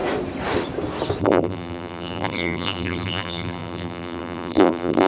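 A small bird chirps several times in quick high notes about halfway through. Three short sharp sounds stand out: one about a second in and two close together near the end.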